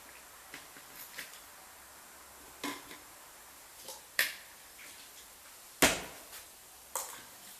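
A few sharp knocks and clacks of firewood and kindling being handled and set down beside a wood-burning stove, the loudest a heavier knock about six seconds in.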